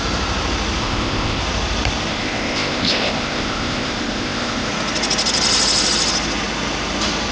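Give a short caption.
Valve-seat cutting machine refacing an old valve seat in a Renault 1.4 8V cast cylinder head, with a steady whirring machine noise.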